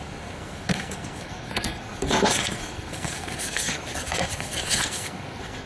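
Stiff printed art cards being handled and swapped in the hand: a string of sharp card clicks and slaps starting about half a second in, with a short rustle of cards sliding past each other near the middle.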